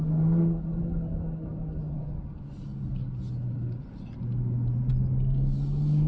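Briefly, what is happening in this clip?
BMW X6 with an aftermarket TNEER cat-back exhaust accelerating, heard from inside the cabin.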